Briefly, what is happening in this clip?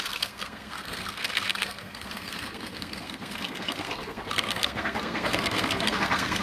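South African Railways steam train coming closer.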